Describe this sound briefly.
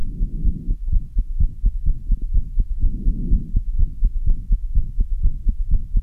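A person's own heartbeat recorded on a phone, beating fast and steadily: the heart racing after half an hour of running up stairs.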